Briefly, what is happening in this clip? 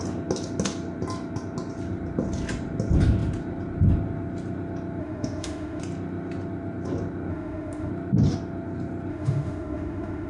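Metal utensil scraping cake batter out of a stainless steel mixing bowl into a foil-lined baking tray: many light scrapes and clicks.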